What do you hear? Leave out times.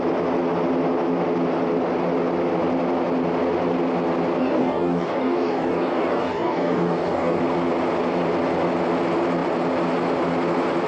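Airbus A400M's four Europrop TP400-D6 turboprop engines and propellers running at taxi power: a loud, steady propeller hum of several held tones over a broad rushing noise.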